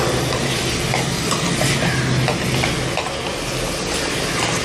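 Metal spoon scraping and clinking against a metal kadai while it stirs a thick, sizzling chana dal and jaggery filling, with irregular sharp clinks over a steady hiss. It is the filling being stirred continuously as it thickens so that it does not stick to the bottom.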